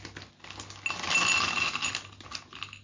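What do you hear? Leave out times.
Kitchen handling sounds: irregular rustling, scraping and knocks of things being handled, with one sharp knock.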